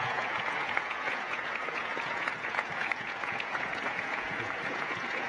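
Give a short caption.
Large audience applauding, a dense patter of many hands clapping at a steady level.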